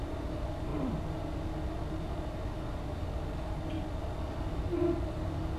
Sound effects > Human sounds and actions
sex noises
moan, orgasm, sex